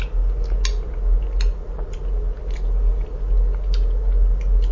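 Close-miked chewing of soft canned sprats in tomato sauce, with scattered wet mouth clicks and smacks, over a steady low hum.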